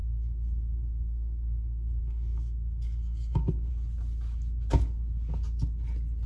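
Spreading icing onto cupcakes by hand: light scraping and a few soft clicks, the sharpest two about three and a half and four and a half seconds in, over a steady low hum.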